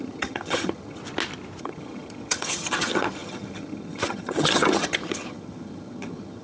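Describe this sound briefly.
Paper pages of a printed instruction manual rustling as they are handled and turned: a handful of short crinkles and paper clicks at irregular intervals.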